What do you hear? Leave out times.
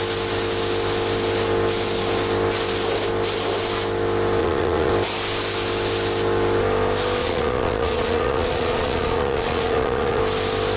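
Gravity-feed paint spray gun hissing as it sprays primer, in long passes broken by many brief pauses where the trigger is let off between strokes. A steady machine hum runs underneath.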